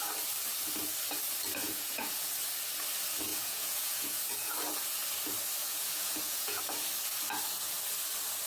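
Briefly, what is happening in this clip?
Dried red chillies, onion and tomato sizzling as they fry in oil in a metal kadai, with a metal spoon clicking and scraping against the pan as they are stirred.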